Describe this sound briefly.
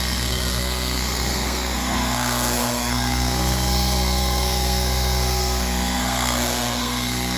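Small 12-volt diaphragm pump of a homemade beer carbonation rig running with a steady hum, circulating beer through hoses and a keg.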